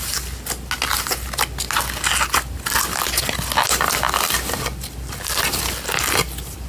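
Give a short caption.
Glitter-coated glossy slime being peeled off a plastic tray and squeezed by hand: sticky crackling and small pops as it pulls away. The crackling is louder and denser in a few runs.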